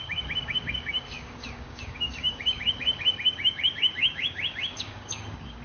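Birds chirping: one bird repeats a quick series of short chirps, about five or six a second, with a short break partway through, while higher, falling calls from other birds sound over it.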